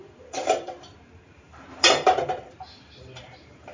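Steel kitchenware clattering twice: a short clink about half a second in and a louder clatter about two seconds in, as coriander leaves are put into the pot of sabzi.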